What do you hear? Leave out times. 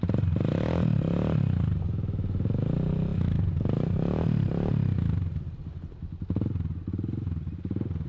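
Small ATV's single-cylinder engine revving up and down while the quad creeps down a loose slope into a mud pit.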